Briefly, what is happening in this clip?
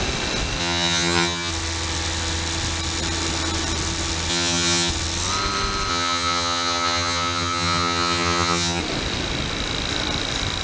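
FPV quadcopter's electric motors and propellers heard from its onboard camera.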